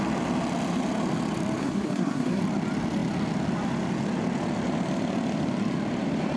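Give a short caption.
A pack of small four-stroke racing karts running together on the track, a steady buzz of many engines with pitches wavering over one another.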